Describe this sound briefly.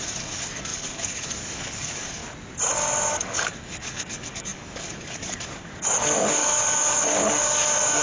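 Wax being rubbed onto an ash bowl turning on the lathe.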